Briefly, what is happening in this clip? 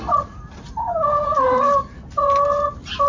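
Brown laying hens calling from a nest box, as a hen is on the point of laying.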